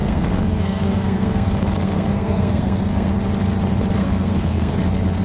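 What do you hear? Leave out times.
Hubsan H109S quadcopter's motors and propellers humming steadily in flight, heard from on board. The pitch drifts slightly as the drone changes speed.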